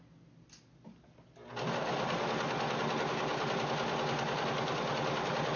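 Domestic sewing machine stitching a seam through denim: after a short pause with a faint click, the machine starts about two seconds in and runs steadily at an even speed, its rapid needle strokes blending into a continuous whir.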